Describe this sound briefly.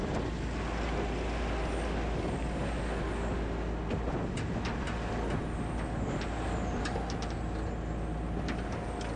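A heavy truck engine running steadily.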